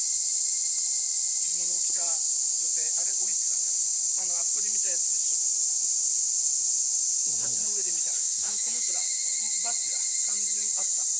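A dense chorus of cicadas droning steadily at a high pitch without a break.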